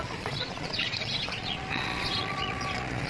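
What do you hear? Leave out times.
A hen pecking at a tomato held in the hand: a scatter of faint, irregular taps.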